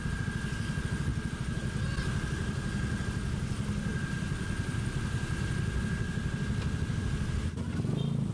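Motorcycle engine running at low speed, heard from the rider's seat as a loud, steady low rumble. A thin, steady high whine sits over it and stops about eight seconds in.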